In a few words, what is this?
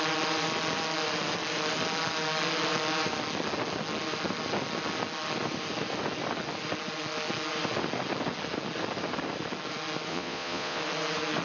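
drone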